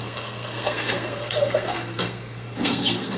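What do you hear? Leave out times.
Water trickling and splashing in uneven spurts over a steady low hum.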